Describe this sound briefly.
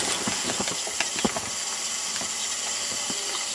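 Footsteps in deep snow: rubber boots stepping and sinking in, heard as irregular soft crunches and knocks.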